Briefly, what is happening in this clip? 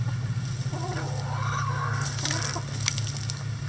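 Backyard chickens clucking and calling.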